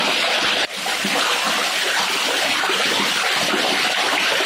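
Thin waterfall, a narrow stream of water falling from a high cliff, making a steady splashing hiss; the sound dips sharply about a second in and carries on a little quieter.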